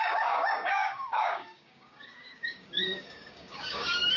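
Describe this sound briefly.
Small dogs yipping and barking in quick, high-pitched runs.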